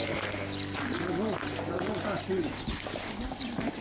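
A faint, distant voice talking, with a few soft clicks mixed in.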